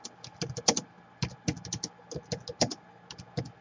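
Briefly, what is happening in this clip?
Typing on a Gateway laptop's built-in keyboard.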